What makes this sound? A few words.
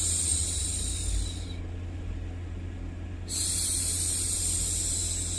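shushing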